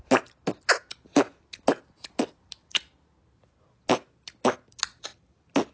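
Beatboxing: a run of short, sharp percussive mouth sounds in a loose rhythm, pausing for about a second midway.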